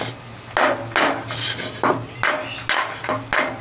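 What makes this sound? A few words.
stone knocking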